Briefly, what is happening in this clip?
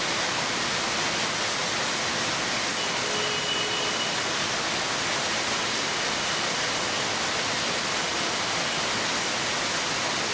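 Steady, even machinery noise of a working box-packing line with conveyors and an overhead air-cushion system.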